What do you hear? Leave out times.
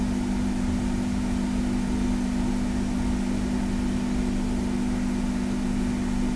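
Hands softly stroking and rubbing a bare back, faint under a steady low hum and hiss.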